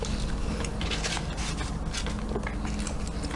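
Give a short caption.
A person chewing and smacking on a mouthful of Hershey's sundae pie, with small clicks and scrapes of a plastic fork cutting into the pie on its paper wrapper.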